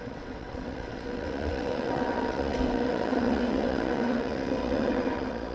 Sound effects > Vehicles
Tram 2025-10-27 klo 20.12.57
Sound recording of a tram passing by. Recording done in Hallilan-raitti, Hervanta, Finland near the tram line. Sound recorded with OnePlus 13 phone. Sound was recorded to be used as data for a binary sound classifier (classifying between a tram and a car).
public-transport, finland, tram